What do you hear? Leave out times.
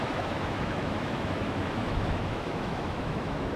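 Steady rushing of a mountain stream, an even hiss of flowing water.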